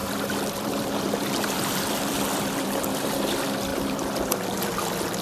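Small waves lapping and washing over a rocky lakeshore, with a steady low hum underneath.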